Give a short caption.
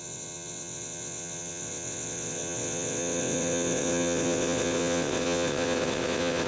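Loud roaring noise like a jet engine.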